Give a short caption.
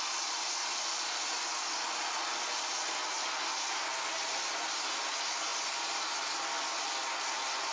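Twin-engine turboprop plane flying away after takeoff, its engines and propellers giving a steady, unbroken drone with a hissy high end.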